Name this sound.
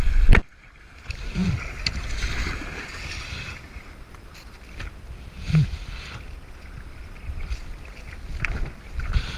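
kayak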